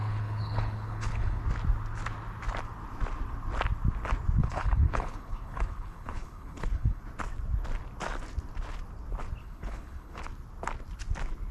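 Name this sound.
footsteps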